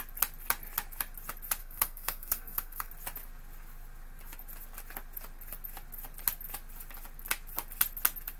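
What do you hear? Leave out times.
A deck of tarot cards being shuffled by hand.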